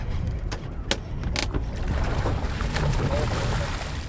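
Low rumbling wind and handling noise on the camera microphone aboard a boat, with a few sharp knocks in the first two seconds.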